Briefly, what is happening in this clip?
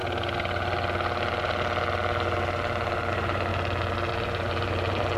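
Robinson R22 Beta helicopter flying past close by: its four-cylinder Lycoming piston engine and two-blade rotor make a steady, beating drone.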